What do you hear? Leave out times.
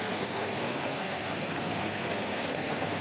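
Shallow river water rushing over boulders in small white-water rapids, a steady, even rush.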